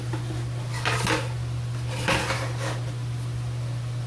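A paintbrush scrubbing paint in a watercolor palette, in two short scratchy bursts about a second apart, over a steady low electrical hum.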